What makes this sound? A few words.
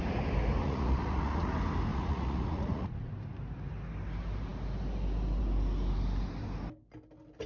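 water tap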